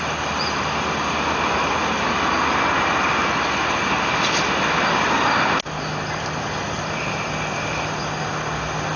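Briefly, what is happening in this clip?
Steady, high-pitched chorus of insects.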